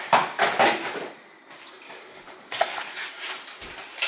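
Blu-ray cases and cardboard packaging being handled and set down on a table: a quick run of clicks and knocks, a brief lull, then more scattered taps and clicks.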